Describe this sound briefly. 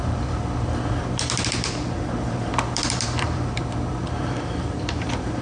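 Ratchet of a Snap-on torque wrench clicking in three short rapid runs as bolts are run down to a little tension before final torquing, with a few lone ticks and a faint steady hum beneath.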